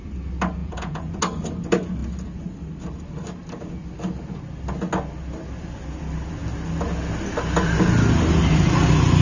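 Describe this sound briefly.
A screwdriver works screws out of the steel top cover of a Soundstandard CA18 power amplifier, with scattered sharp clicks and taps of metal on the lid.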